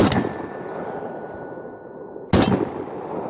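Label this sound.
shotgun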